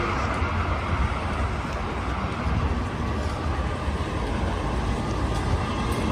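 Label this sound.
siren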